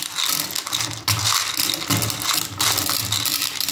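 Loose lead .177 match air-rifle pellets rattling across a plastic pellet-sorting tray and clinking into a metal pellet tin as the surplus is poured off: a dense run of small clicks.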